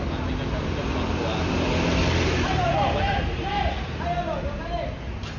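Roadside traffic with buses: a diesel engine running with a steady low hum, passing traffic whose noise swells about halfway through, and people's voices in the background.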